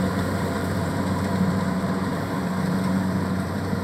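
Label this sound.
combine harvester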